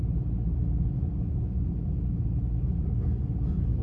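Steady low rumble with a faint even hum: the background noise of the room.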